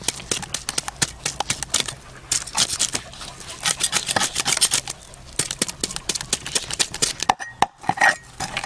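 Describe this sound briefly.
Knife blade scraping the scales off a whole fish on a wooden cutting board.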